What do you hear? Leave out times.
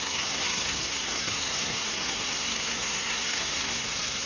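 Eurocopter EC135 twin-turbine helicopter running on the ground with its rotor turning: a steady high turbine whine over a noisy rotor and engine rumble.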